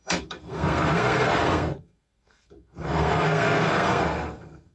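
Steel carriage plate rolled along steel lathe rails on linear bearings, with a sharp click just before the first of two runs, each lasting about one and a half to two seconds.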